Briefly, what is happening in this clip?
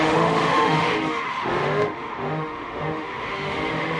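Dodge Scat Pack's 392 Hemi V8 held at high revs while the rear tyres spin and squeal in donuts, the revs dipping briefly a couple of times.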